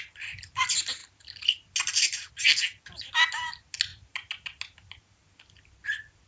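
Pet budgerigar chattering: an irregular run of short, scratchy warbles, chirps and clicks, easing off briefly about four and a half seconds in.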